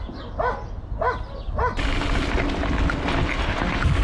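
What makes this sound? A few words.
animal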